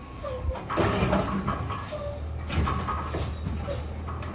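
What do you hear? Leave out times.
Autocar ACX Heil Half/Pack front-loader garbage truck running on its CNG engine while its forks lift and dump a dumpster over the cab, the engine held up to drive the hydraulics.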